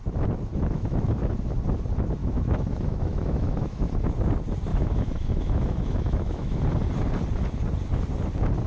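Heavy wind buffeting the microphone, held out of a fast-moving passenger train, with the train's running rumble underneath.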